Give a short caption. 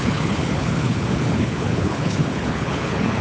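Steady road traffic noise heard from a moving car: a continuous rumble of tyres on the road.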